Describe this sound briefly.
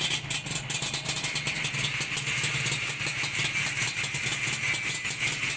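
Modenas Dinamik 120 underbone motorcycle kick-started.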